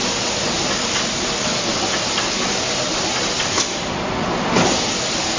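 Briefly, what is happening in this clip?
Steady hiss of compressed-air spray guns atomising paint on an automatic spray-painting machine.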